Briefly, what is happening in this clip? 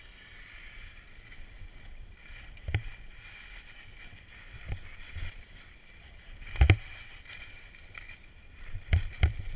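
Skis sliding and scraping over packed snow on a downhill run, with wind rushing over the camera's microphone.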